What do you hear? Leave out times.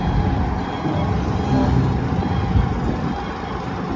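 Diesel engine of a heavy tipper dump truck running steadily while its hydraulic hoist raises the dump body.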